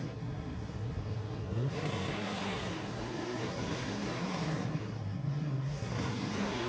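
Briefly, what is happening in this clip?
Demolition derby car engines revving up and dropping back over and over, several engines sounding at once.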